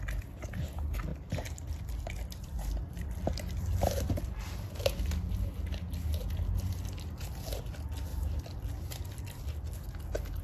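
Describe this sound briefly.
American bulldog licking and chewing raw chicken, with wet mouth sounds and many small clicks.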